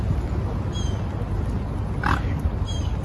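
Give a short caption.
Waterfowl calling close by, mute swans with their cygnets and Canada geese: a few short calls and some thin, falling high whistles, over a steady low rumble.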